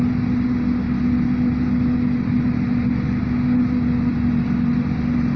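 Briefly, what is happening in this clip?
New Holland FX58 self-propelled forage harvester running steadily while chopping maize, with the engine of the tractor pulling the trailer alongside mixed in: a steady drone with a constant hum.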